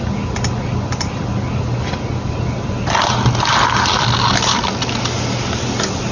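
Small hobby servo motor whirring through its gears for about a second and a half, starting about two and a half seconds in, as it swings its arm to the unlocked position. There are a few faint clicks before and after it.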